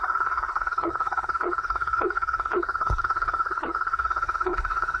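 Frogs calling at night: a steady, fast pulsing trill runs under repeated short calls, one every half second or so, each dropping steeply in pitch.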